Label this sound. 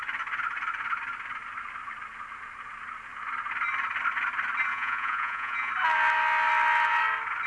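model train sound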